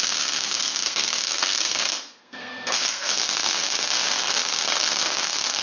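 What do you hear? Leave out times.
MIG welding arc crackling steadily while tack welds are laid on quarter-inch steel plate.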